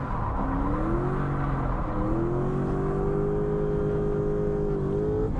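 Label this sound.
drift car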